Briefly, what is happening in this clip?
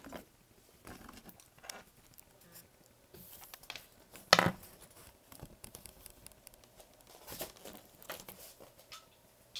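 Hands handling wooden toy railway pieces: scattered wooden clicks, knocks and rustles at an uneven pace.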